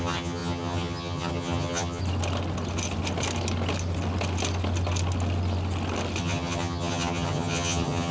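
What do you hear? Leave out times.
A steady low hum with irregular light clicks and ticks over it, mechanical in character. No call to prayer or voice can be heard.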